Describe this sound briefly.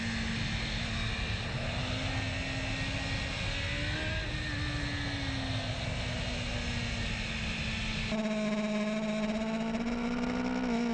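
Motorcycle engine running at fairly steady revs, its pitch rising and falling gently, with wind rushing over the microphone.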